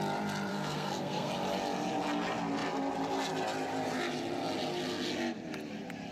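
Offshore racing catamarans running flat out past the shore, a loud steady engine drone with several tones layered together. It falls off sharply about five seconds in.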